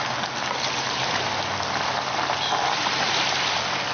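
Portable gas camp stove burner hissing steadily under a pot of boiling ramen, with a few faint clicks of chopsticks stirring the noodles.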